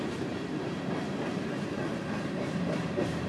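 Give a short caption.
Grain train of covered hopper cars rolling past, a steady rumble of steel wheels on rail with repeated clicks as the wheels cross rail joints.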